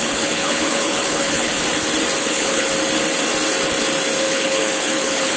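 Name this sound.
mixer grinder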